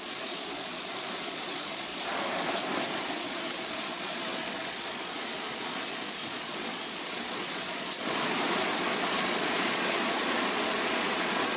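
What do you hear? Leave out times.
Spray-foam insulation rig hissing steadily, with a machine hum underneath; the hiss thins and returns a few times.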